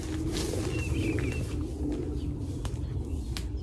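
Garden ambience: boots walking through long grass, with a short bird call about a second in and a few faint clicks.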